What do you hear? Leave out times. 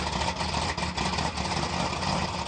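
Ford F100's NASCAR V8 running through a freshly built dual exhaust with Widow Maker 10 mufflers and an X-pipe, just after being started.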